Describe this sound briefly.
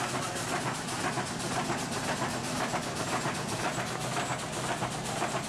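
1904 American LaFrance steam fire engine pumping water, its steam pump running with a rapid, even chuffing and a hiss of exhaust steam.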